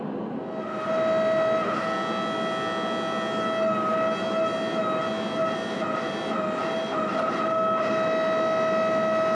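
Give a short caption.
Hydraulic forge press pump running with a steady whine, as a punch is driven through a hot axe head to open the eye.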